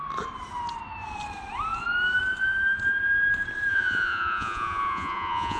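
Fire ladder truck's siren wailing, its pitch sliding slowly down, jumping back up quickly about two seconds in, climbing slowly, then falling again near the end.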